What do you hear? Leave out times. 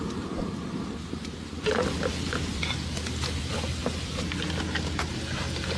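Onions frying in hot oil in a metal pan, sizzling.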